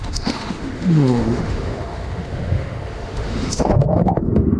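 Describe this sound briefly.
Sea water splashing and sloshing at the surface, with wind on the microphone.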